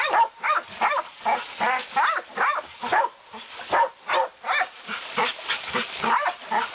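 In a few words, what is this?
dog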